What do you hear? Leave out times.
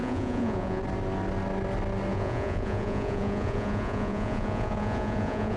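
A Spec Miata's four-cylinder engine heard from inside the cabin at racing speed.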